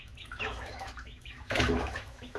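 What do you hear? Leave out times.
Khaki Campbell ducklings paddling and dabbling in shallow bathtub water: splashing and sloshing.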